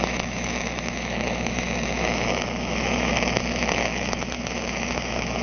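Stick-welding arc from a 5/32-inch (4 mm) E7010 Pipeliner 7P+ cellulosic rod at about 150 amps, running a downhill hot pass on pipe: a steady crackling hiss full of small sharp pops. A steady engine drone sounds underneath.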